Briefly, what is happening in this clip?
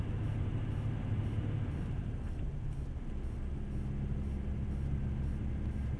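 Truck's diesel engine and road noise heard from inside the cab: a steady low drone whose pitch shifts a few times.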